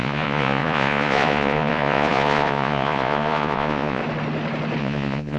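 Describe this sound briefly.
Helicopter running steadily overhead.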